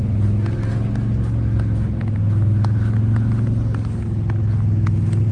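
A steady low mechanical hum, running unbroken, with scattered light ticks on top.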